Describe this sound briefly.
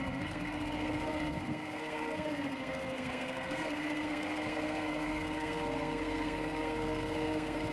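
Digger derrick truck's engine running with its hydraulics working as the boom is operated: a steady machine hum whose pitch sags briefly and recovers several times as functions are engaged.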